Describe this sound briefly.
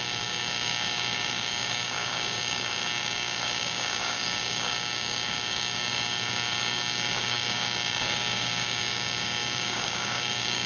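Steady buzz of an AC TIG welding arc on an aluminum Harley-Davidson knucklehead crankcase, holding even throughout, with a mains-hum undertone.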